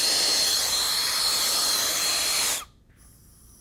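Brazing torch with a Harris Inferno tip, its flame hissing steadily. The hiss cuts off abruptly about three-quarters of the way through.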